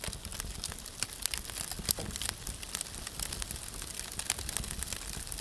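Wood fire crackling: a dense, irregular run of sharp pops and snaps over a faint low rumble.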